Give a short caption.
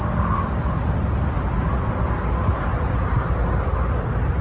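Steady low rumble of wind buffeting the microphone over an open field.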